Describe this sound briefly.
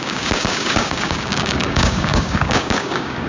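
Consumer aerial fireworks going off in rapid succession.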